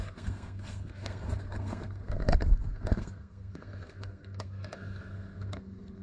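Handling and movement noise picked up by a helmet-mounted camera as the wearer gets onto a bicycle: scattered clicks and scrapes, with a louder rustling bump about halfway through, over a steady low hum.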